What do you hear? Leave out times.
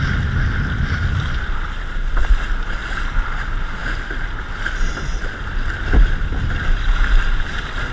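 RS100 sailing dinghy under way: water rushing and splashing past the hull with wind buffeting the camera microphone.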